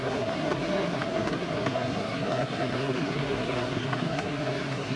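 Steady rush of airflow around a glider's canopy, heard from inside the cockpit in engineless gliding flight, with a steady mid-pitched tone running through it.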